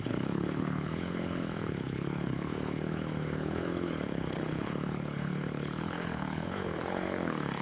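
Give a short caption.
Dirt bike engine revving and labouring as the bike climbs a muddy, rocky trail section, the revs rising and falling over and over.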